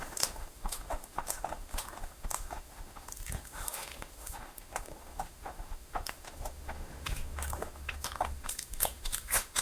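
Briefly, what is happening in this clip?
Close-miked chewing and biting of rice and spicy mutton curry eaten by hand: a dense, irregular run of quick wet clicks and crackles from the mouth.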